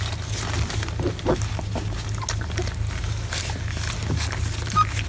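Labrador retriever puppies, 25 days old, licking and lapping their first weaning food from a plastic dish: faint, scattered wet smacks and clicks over a low steady hum.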